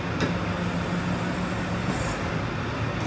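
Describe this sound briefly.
Farm tractor's diesel engine running steadily at idle while the machine stands still with the implement on its three-point hitch.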